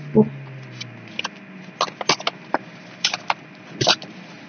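Paper notebook and pen being handled: a few short, irregular scratches and taps.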